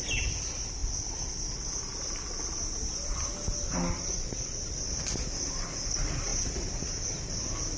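Steady, high-pitched chorus of insects chirring continuously.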